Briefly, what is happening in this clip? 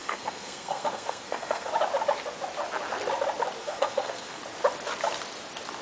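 Guinea pigs making soft, rapid chattering calls that run on throughout, with a few sharp clicks.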